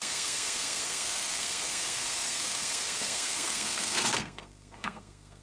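Steady TV static hiss that cuts off with a loud clunk as a VHS cassette is drawn into a VCR, followed by a second click and a low steady hum from the deck's mechanism.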